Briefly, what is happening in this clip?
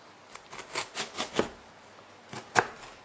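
Knife cutting through a crisp toasted sandwich: a series of short dry crunches.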